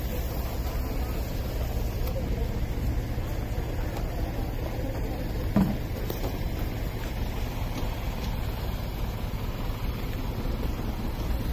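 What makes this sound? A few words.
car engine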